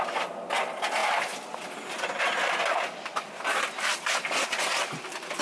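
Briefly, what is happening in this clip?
Irregular rubbing, rustling and scraping with scattered small clicks and knocks: handling and movement noise as someone works bent over a fishing hole inside a fabric ice-fishing shelter.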